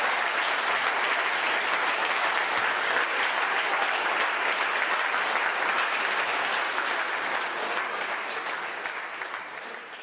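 Audience applauding, the clapping dying down over the last few seconds.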